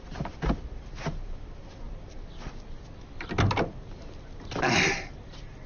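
Light clicks and knocks, then a short sliding, scraping noise about five seconds in, the loudest sound: a truck's door being worked.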